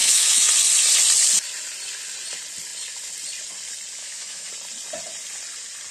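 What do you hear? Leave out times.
Pieces of shol (murrel, snakehead) fish sizzling as they fry in oil in a karahi, stirred with a metal spatula.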